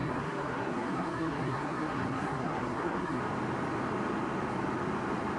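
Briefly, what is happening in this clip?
Steady in-flight cabin noise of an airliner.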